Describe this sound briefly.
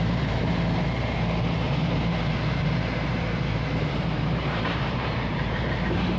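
Sumitomo hydraulic excavator's diesel engine running steadily, with a hiss above the low engine note.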